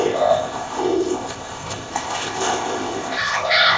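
Water splashing and sloshing as children bathe in a concrete water channel, with children's voices calling out. Near the end a loud, drawn-out high call begins.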